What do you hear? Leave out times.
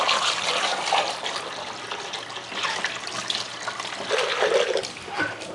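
Tap water running and splashing into a Vitamix blender's plastic container as it is rinsed out in a kitchen sink.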